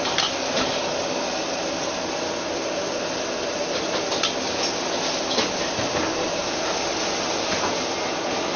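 Steady noisy ambience of a busy seafood market, a constant hiss with scattered clicks and knocks of handling and utensils.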